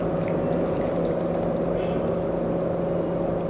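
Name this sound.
pouring liquid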